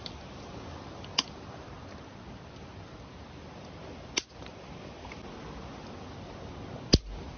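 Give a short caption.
Five sharp clicks at irregular intervals, the fourth the loudest and the last faint, over a steady low rushing noise.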